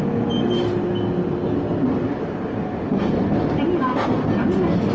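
Tosaden Kotsu 700-series tram running, heard from inside the car: a steady hum from the running gear, then sharp knocks of the wheels over rail joints from about three seconds in.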